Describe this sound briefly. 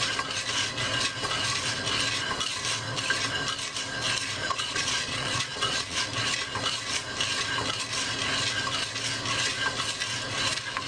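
Coffee beans being stirred in a clay pot as they roast: a steady, dense rattle and scrape of dry beans against the pot.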